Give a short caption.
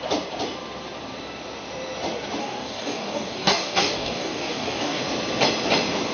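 JR West 113 series four-car electric train rolling past at low speed, its wheels clicking over rail joints and points above a steady running rumble. The clicks come thicker as the cars pass mid-way.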